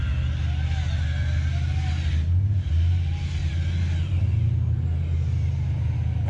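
Modified four-wheel-drive competition truck's engine running hard as it drives down into a muddy bog hole, the revs rising and falling.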